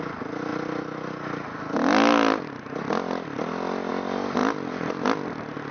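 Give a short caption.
Dirt bike engine running.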